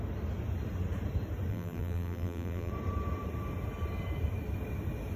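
Double-stack intermodal freight cars rolling past with a steady low rumble of wheels on rail, and a faint thin wheel squeal around the middle.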